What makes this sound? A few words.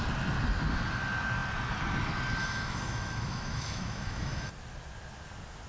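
golf club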